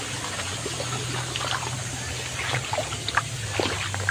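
Small creek trickling, with scattered light drips.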